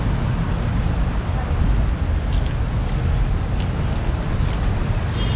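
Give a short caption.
City road traffic: a steady rumble of passing cars and buses.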